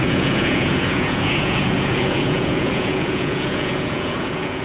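Steady rushing, low rumble that slowly fades away.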